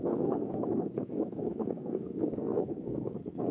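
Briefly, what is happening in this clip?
A flock of greater flamingos calling all together: a continuous low chatter that swells and dips, with two brief lulls.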